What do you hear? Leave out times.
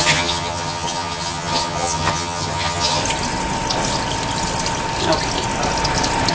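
Cold tap water running steadily onto ramen noodles in a stainless steel colander in the sink, with a few light knocks as the noodles are stirred.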